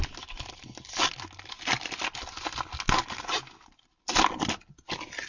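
A foil 2021 Panini Mosaic Euro trading-card pack being torn open by hand: crinkling tears of the wrapper for about four seconds, then two short crinkles near the end.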